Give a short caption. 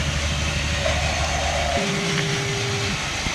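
Battery-powered TOMY Plarail toy trains running on plastic track: small motors and gearboxes whirring steadily, with occasional clicks of wheels and couplings on the track joints.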